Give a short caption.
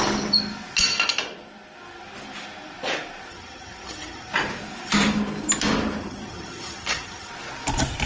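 Drive motor and gearing of a homemade three-roll bending-rolling machine running in three separate runs as it twists a steel flat bar.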